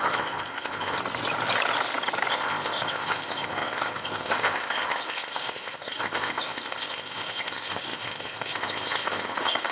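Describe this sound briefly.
Homebuilt wooden tank driving over grass: a continuous rattling clatter of its wooden track links over the sprockets and road wheels, with the faint hum of its electric drive motors.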